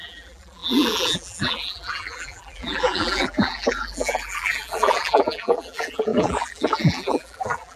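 Water sloshing and splashing in irregular bursts as a packet of meat is washed by hand in a container of water.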